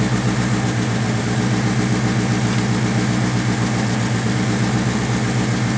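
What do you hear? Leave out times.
Rally car's engine idling steadily, heard from inside the cabin with the car standing still.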